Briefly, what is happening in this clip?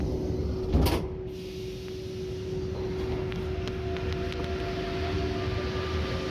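Inside a rubber-tyred MP89CC Paris Métro train.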